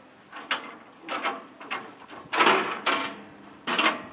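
Woodland Mills HM126 band sawmill's blade wheel being pushed round by hand in several short spurts of mechanical noise as the band blade turns with it, the longest spurt about two and a half seconds in. The wheel is being turned to check how the blade tracks on the wheel.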